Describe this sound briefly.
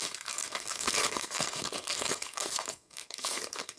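Foil-wrapped Pokémon TCG booster pack being torn open.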